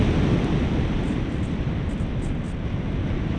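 Wind rushing over the microphone of a camera carried on board a flying RC plane: a loud, steady, low rushing noise.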